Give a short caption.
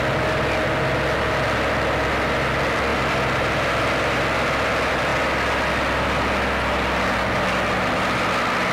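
Farm tractor's diesel engine running steadily close by as the tractor drives across a field.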